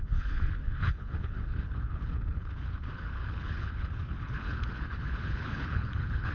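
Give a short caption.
Wind buffeting an action camera's microphone.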